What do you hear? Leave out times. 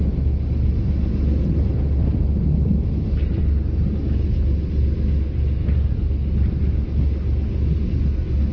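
Motorboat under way: a steady, loud low rumble of the engine and wind buffeting the microphone.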